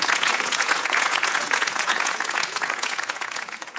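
Audience applauding, a dense clatter of many hands that thins out and dies away near the end.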